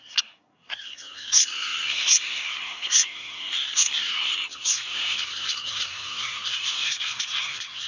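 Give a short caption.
A nesting colony of common terns calling: short, harsh, repeated calls from many birds.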